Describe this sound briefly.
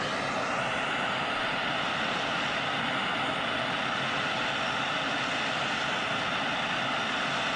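Plumber's torch flame burning with a steady hiss while it heats a copper pipe joint on a brass boiler air separator.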